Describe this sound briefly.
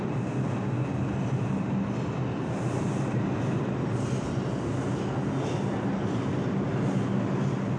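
R142 New York City subway train running through the tunnel, heard from on board: a loud, steady rumble.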